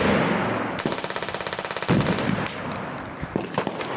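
Full-auto machine gun fire on a firing range: a loud blast right at the start, a fast, even burst lasting about a second near the middle, then scattered single shots toward the end.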